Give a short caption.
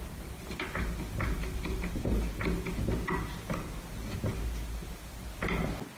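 Screwdriver turning the steel buttplate screw of a Mauser Kar98k stock: faint, irregular small clicks and ticks of the blade in the screw slot.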